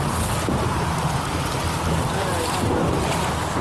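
Wind buffeting the microphone over choppy water that laps against a small boat's hull: a steady rushing noise with a low rumble.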